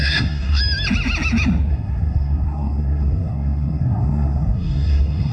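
A horse whinnying: a high, warbling call that breaks off and comes again, then drops into a few short, low pulses, ending about one and a half seconds in. After that only a faint, low, steady background hum.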